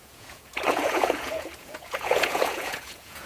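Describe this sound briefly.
Water splashing and sloshing as a landing net holding a fish is pushed and lifted through the lake surface, with water streaming off the rubber-coated mesh.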